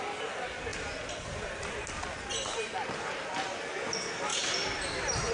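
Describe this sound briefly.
A basketball bouncing on a gym floor during a free throw, under faint crowd chatter in a large hall.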